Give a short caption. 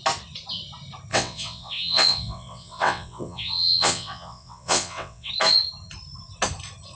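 Blade, likely a machete, chopping at a bamboo pole.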